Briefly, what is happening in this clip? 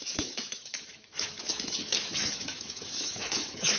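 Dogs scrabbling and shuffling about a fabric dog bed.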